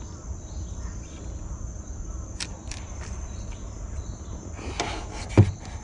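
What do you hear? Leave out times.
Steady high chirring of an insect chorus, with a few scattered knocks and taps over it.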